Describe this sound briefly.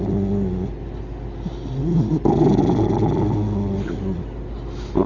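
A dog's low, drawn-out growling grumbles, several long ones in a row with a short one between, the sound of a grumpy, moody dog being cuddled.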